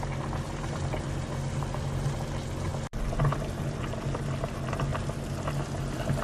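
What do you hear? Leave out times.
A pot of soup bubbling at the boil on a stove, over a steady low hum, with a few sharp clicks.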